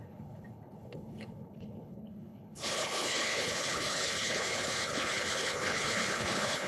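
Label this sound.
tire air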